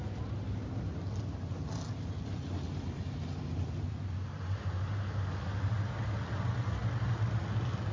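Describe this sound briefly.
A field of dirt-track modified race cars running at racing speed, their V8 engines loud throughout.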